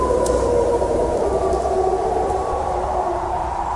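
Several wolves howling together in long, slowly falling tones at different pitches, over a low steady drone.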